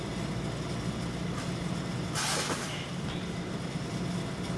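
Steady low hum, with one brief rushing thud about two and a half seconds in: a gymnast landing a back handspring on the tumble track's mats.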